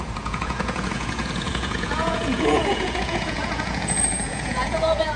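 Voices talking over a steady mechanical noise, with a short high whistle about two-thirds of the way through.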